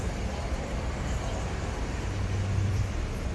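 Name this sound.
traffic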